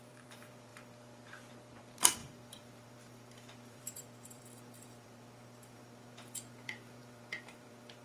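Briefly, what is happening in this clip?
Metal parts of a partly dismantled Umarex Colt SAA CO2 revolver clicking and clinking as they are handled.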